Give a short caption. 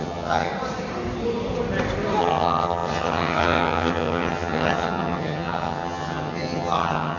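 Several voices shouting and talking over one another around a kickboxing bout, with a few short thuds from blows landing.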